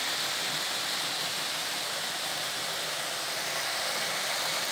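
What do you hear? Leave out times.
Märklin H0 model trains running on stamped-metal M-track: a steady rushing rattle of metal wheels on the hollow sheet-steel track, swelling and easing as the trains pass.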